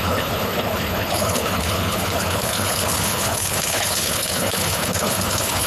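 Oil sizzling and crackling in a hot ridged grill pan as broccolini stalks are laid in, with sharp crackles starting about half a second in, over a steady low hum.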